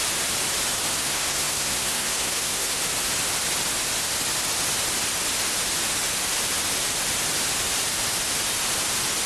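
Steady, loud static hiss from a software-defined radio receiver tuned to 145.800 MHz in narrow FM, with no voice on the channel: the open receiver hissing while the ISS downlink is silent between transmissions.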